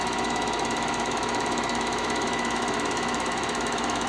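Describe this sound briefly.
Film projector running, a steady mechanical whir with a constant hum. One sharp click comes late on.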